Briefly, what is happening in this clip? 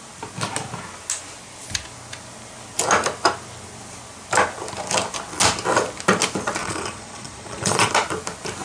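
Plastic K'nex pieces clicking and snapping together as they are handled and assembled: irregular sharp clicks, with a few longer stretches of rattling clatter.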